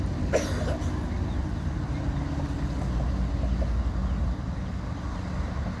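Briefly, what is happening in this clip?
Distant diesel locomotive of an approaching train, heard as a steady low rumble.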